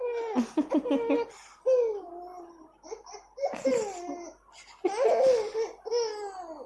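A young child laughing: a quick run of short laughs about half a second in, then several longer laughing calls that glide up and down in pitch.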